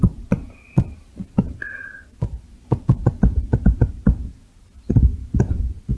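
Stylus tapping and clicking on a tablet screen while handwriting, a run of light, irregular taps in quick groups.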